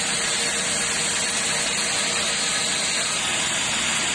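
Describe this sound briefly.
Aluminium rod breakdown wire-drawing machinery running: a steady loud mechanical drone under a strong hiss, its tone shifting abruptly a few times.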